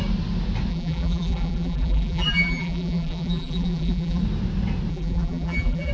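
Amtrak passenger train cars rolling on the rails with a steady low rumble, and short wheel squeals about two and a half seconds in and again near the end.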